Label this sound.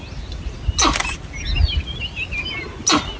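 camera shutter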